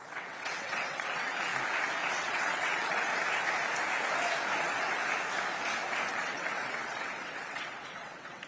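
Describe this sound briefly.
Audience applauding.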